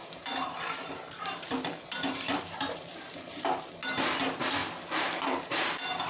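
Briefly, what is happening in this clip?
Metal ladle knocking and scraping against a stainless-steel kadai as cooked rice is stirred and turned, to keep it from sticking to the bottom.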